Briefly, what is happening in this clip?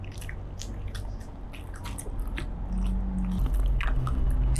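Shiba Inu biting and chewing a dried meat-stick treat.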